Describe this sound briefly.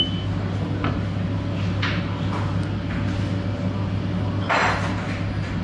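Carousel wafer-baking machine turning: a steady mechanical hum with a few short high squeaks and scattered metallic clacks as its wafer irons go round.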